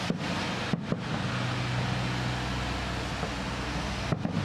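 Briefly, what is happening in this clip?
Distant aerial fireworks shells bursting: many sharp bangs at irregular intervals, sometimes two or three in quick succession, over steady background noise.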